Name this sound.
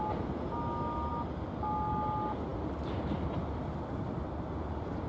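radio scanner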